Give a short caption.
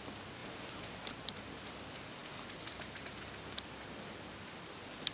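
Common wombat grazing: soft, scattered clicks of grass being cropped and chewed.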